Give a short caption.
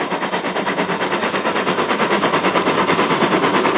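Small steam tank locomotive working towards and past.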